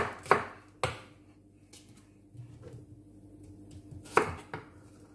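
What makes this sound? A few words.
knife chopping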